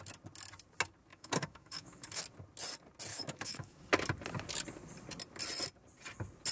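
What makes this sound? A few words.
socket ratchet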